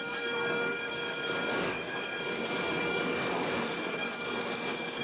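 Aircraft hangar foam fire suppression system discharging: a loud, steady rushing noise with several steady high tones sounding over it.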